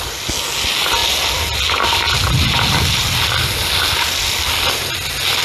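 Garden hose spray jetting water into a shallow bird bath bowl, a steady rush of spray and splashing as the muck is washed out, with the splashing heavier in the middle.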